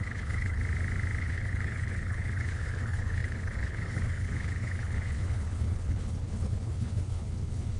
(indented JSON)
{
  "title": "Old airport, Taavi Tulev, Summernight",
  "latitude": "59.53",
  "longitude": "26.29",
  "altitude": "43",
  "timezone": "Europe/Berlin"
}